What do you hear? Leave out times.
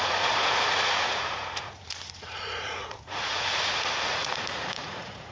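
A person blows long, steady breaths into a smoking bundle of dry grass to coax a ferro-rod ember into flame: three long blows with shorter breaths between them.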